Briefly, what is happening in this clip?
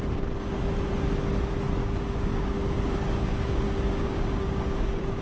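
Kawasaki Ninja ZX-6R inline-four running at a steady cruise, holding one constant engine note, with wind rushing over the microphone.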